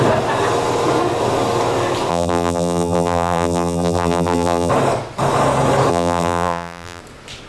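Soundtrack of a motorboat-ride video heard through room speakers: the boat's engine running steadily under wind and water noise, with a short break about five seconds in, cutting off about six and a half seconds in.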